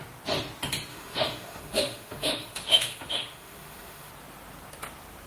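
A hand file scraping in rhythmic back-and-forth strokes, about seven of them roughly two a second, stopping about three and a half seconds in.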